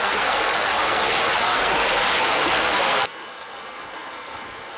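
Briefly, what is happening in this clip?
Steady rushing and splashing of falling water, like pool fountains and a spa spillover.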